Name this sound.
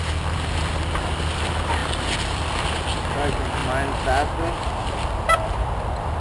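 ATV engine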